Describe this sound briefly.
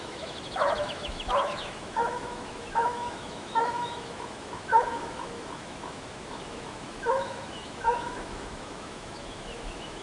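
Distant hunting hounds baying on a hare's scent trail.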